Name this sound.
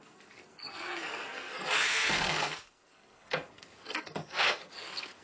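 drill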